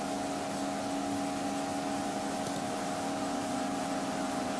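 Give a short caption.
Steady hum and hiss from computer or recording equipment, with a few faint computer-mouse clicks scattered through.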